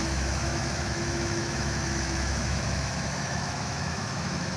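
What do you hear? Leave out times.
Small Volvo wheeled excavator's diesel engine running steadily as the machine digs and loads, with a whine that comes and goes several times.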